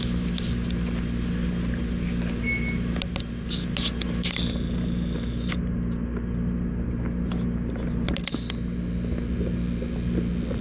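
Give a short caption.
A Chihuahua gnawing a knotted rawhide chew: soft chewing with scattered sharp clicks of teeth on the rawhide, a handful of them loud, over a steady low hum.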